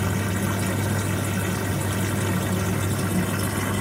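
Water churning steadily around a protein skimmer's pump in a marine aquarium sump, with a constant low electrical hum from a running pump.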